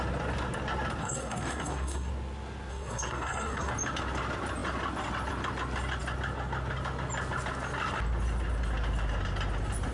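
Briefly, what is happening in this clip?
Diesel engine of a D20P mini bulldozer running steadily.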